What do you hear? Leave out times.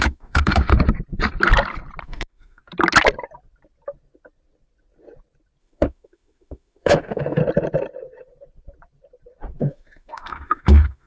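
Shallow river water splashing and sloshing as someone wades and moves through it, after a few soft ticks.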